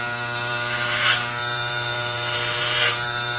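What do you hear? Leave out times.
Corded Wahl electric hair clippers running with a steady buzz while being drawn up the nape of the neck, with about three brief louder rasps as the blade passes through hair.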